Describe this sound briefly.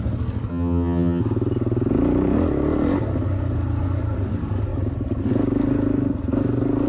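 Suzuki dirt bike engine heard from the rider's own bike on a trail ride, revving up and down with the throttle, with a few knocks from the bike over the ground.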